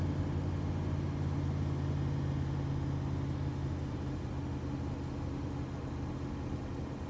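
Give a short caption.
Backdraft RT3 roadster's 427 cubic-inch V8 crate engine running steadily under way, with no sharp revs.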